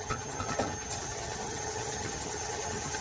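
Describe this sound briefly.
KitchenAid Artisan stand mixer running steadily, its beater whipping butter, sugar and heavy cream in a steel bowl as the cream starts to thicken.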